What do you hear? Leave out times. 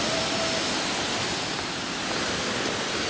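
River water rushing steadily through a rocky gorge, a continuous, even wash of noise.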